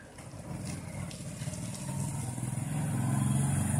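A motor vehicle's engine, a low hum that grows louder toward the end.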